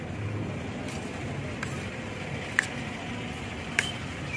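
Hand mixing grated radish and chopped tomato salad in a steel plate: a couple of light clicks against the plate over a steady background hum.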